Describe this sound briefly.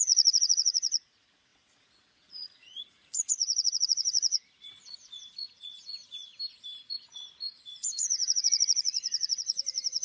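Blue tit singing.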